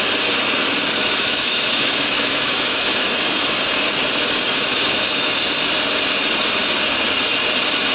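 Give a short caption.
Helicopter running on the ground.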